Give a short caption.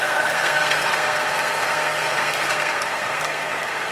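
John Deere compact tractor's diesel engine running steadily with a constant high whine, slowly fading as the tractor drives away.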